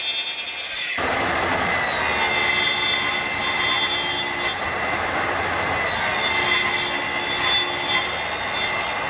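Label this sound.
power saw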